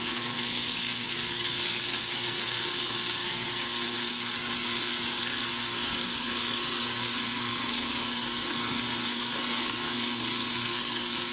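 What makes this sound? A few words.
garbage disposer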